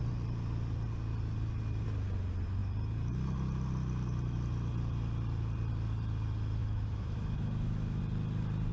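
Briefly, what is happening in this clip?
Motorcycle engine and wind and road noise at speed, heard through a microphone inside the rider's crash helmet.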